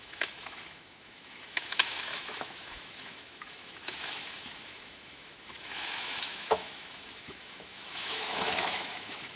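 Dry brush and leaves rustling and crackling, with scattered sharp snaps, as they are handled or trodden; two longer swells of rustling come about five and a half and eight and a half seconds in.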